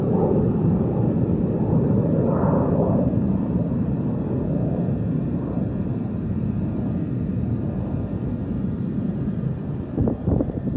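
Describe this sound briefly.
Display jets flying overhead at an air show.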